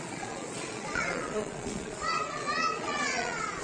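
Crowd of visitors talking with children's voices throughout, and a child's high, rising and falling calls in the second half.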